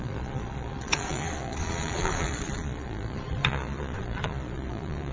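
Bicycle platform pedal being threaded by hand into a crank arm: a few light clicks of metal on metal and a short scraping rasp about one and a half seconds in, over a steady low hum.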